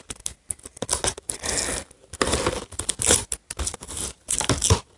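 Doll packaging being opened by hand: irregular tearing, rustling and crinkling of cardboard and plastic in short bursts.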